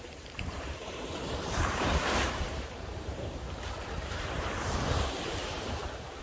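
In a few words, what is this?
sea waves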